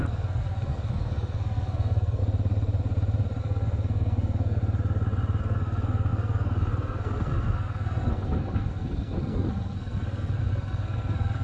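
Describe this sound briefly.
Motorcycle engine running steadily while riding, with wind rushing over the microphone.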